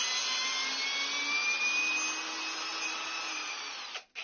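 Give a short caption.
Parkside Performance PSBSAP 20-Li A1 cordless brushless drill-driver running under load in several bouts. First comes a long run boring a hole saw into wood, its pitch climbing.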